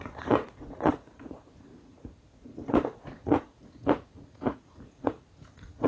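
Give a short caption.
A person chewing a crunchy piece of cake close to the microphone.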